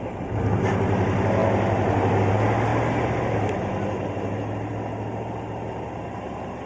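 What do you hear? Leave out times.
Chevrolet pickup truck's engine and exhaust.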